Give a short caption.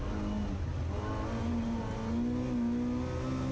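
A small racing car's engine revving hard, heard from inside the cabin. Its pitch climbs and drops again and again as the car accelerates, shifts and brakes through a slalom course.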